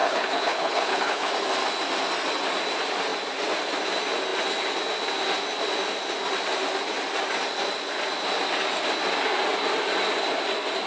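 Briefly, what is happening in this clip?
Corn puff snack extrusion line running: a steady, even machine din from its drives, cooling fans and mesh conveyor, with a thin high whine on top.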